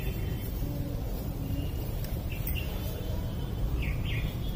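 Steady outdoor background noise with a few faint, short bird chirps, two of them close together a little past three and a half seconds in.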